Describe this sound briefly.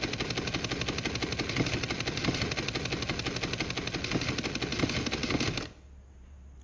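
Bohn Contex 55 electromechanical calculator running an automatic division.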